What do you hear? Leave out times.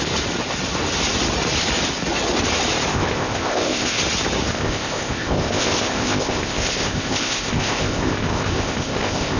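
Passenger train running at speed, heard from an open coach doorway: a steady rush of wind on the microphone mixed with the rumble of wheels on the rails.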